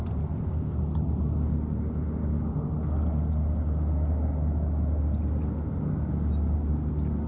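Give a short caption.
U.S. Navy LCAC hovercraft running at speed over the water: a loud, steady low drone from its gas turbines, lift fans and ducted propellers, more like an overblown vacuum cleaner than a ship.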